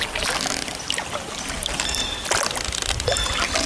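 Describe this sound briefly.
Kayak paddle strokes in calm pond water.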